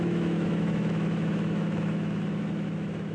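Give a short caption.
Floatplane engine running, heard from inside the cabin.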